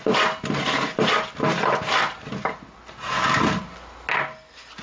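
Homemade hand croze, a wooden block carrying a few saw teeth, scraped around the inside of an oak barrel's chime in short rasping strokes about two a second, cutting the groove that will hold the barrel head. One longer stroke comes past the middle and a sharp knock near the end.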